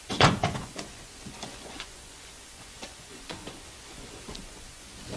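Handling noise from a ball draw: a rustle and knock about half a second in, then scattered light clicks and taps, with another rustle near the end.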